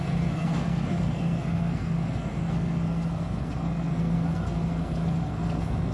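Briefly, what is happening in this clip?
New Holland TM175 tractor's six-cylinder diesel running steadily under load while pulling a Supertino R170 round baler that is picking up and baling ryegrass.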